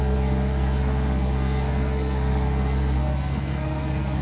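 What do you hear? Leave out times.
Diesel engine of a Terex compact track loader running steadily under load.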